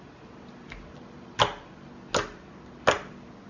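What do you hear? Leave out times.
Slime being pressed and kneaded by hand, giving sharp clicking pops as trapped air bursts out.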